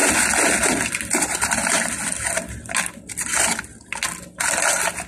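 Plastic snack bag of corn chips crinkling and rustling as a hand reaches in and rummages for chips, with irregular crackles that thin out into separate bursts about halfway through.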